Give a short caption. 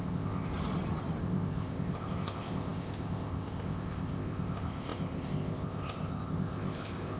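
Inland motor cargo barge's diesel engine running steadily as it passes, a continuous low drone with a fainter higher hum above it.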